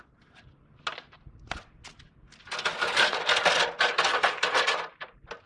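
A string of plastic light bulbs rattling and clicking as it is handled and gathered up: a few separate clicks, then about two seconds of rapid clattering near the middle.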